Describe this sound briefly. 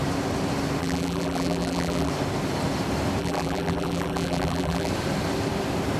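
Massey Ferguson Cerea combine harvester running steadily under load while harvesting barley: an engine hum with its machinery and a broad hiss of crop and chaff.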